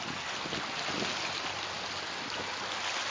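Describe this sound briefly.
Small waves lapping at a stony shoreline: a steady wash of water with soft splashes now and then.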